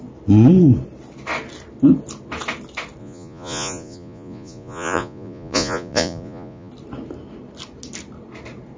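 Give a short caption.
Eating sounds: a fork clicking and scraping against a ceramic bowl of pancit canton noodles, with slurping and chewing in between.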